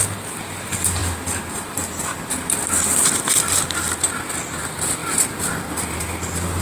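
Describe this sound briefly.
Footsteps crunching and rustling in dry leaf litter.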